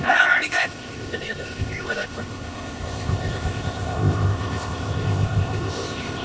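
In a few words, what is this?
voice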